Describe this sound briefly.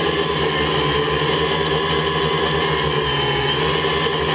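Quadcopter's motors and propellers whirring steadily, a dense set of steady pitches that drift slightly up and down as the craft flies.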